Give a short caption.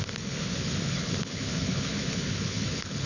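Steady static hiss with a low rumble, broken by scattered sharp clicks: the noise of a turned-up microphone in a quiet room.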